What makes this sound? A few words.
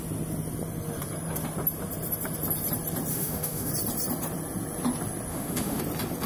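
excavator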